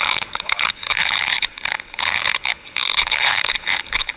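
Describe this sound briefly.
Wind buffeting a chest-mounted action camera's microphone: a loud, unsteady rushing that surges and drops out in irregular gusts.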